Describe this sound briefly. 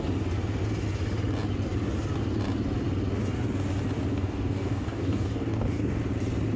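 Dirt bike engines idling steadily on a motocross starting gate, the nearest being a Honda XR600R's air-cooled single-cylinder four-stroke, with the other bikes on the line running alongside.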